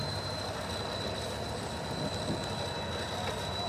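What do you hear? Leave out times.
Tatra 815 trial truck's diesel engine working hard as the truck crawls up a steep sandy bank.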